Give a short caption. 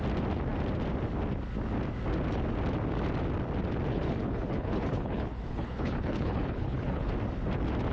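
Wind rushing over a GoPro's microphone on a BMW R1200RT motorcycle at riding speed: a steady, loud rumble that covers the bike's own sound.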